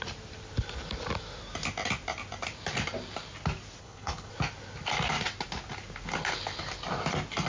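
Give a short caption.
Small cardboard cosmetic boxes handled and set down on a hard floor: irregular taps and clicks.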